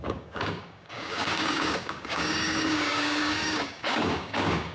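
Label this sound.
cordless drill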